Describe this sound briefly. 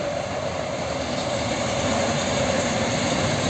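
Passenger train hauled by an electric locomotive passing on the rails.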